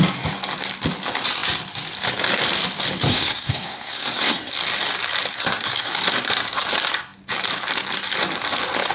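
Aluminium foil being crumpled and folded by hand into a lid, crinkling and crackling on and off, with short breaks about seven seconds in and again near the end.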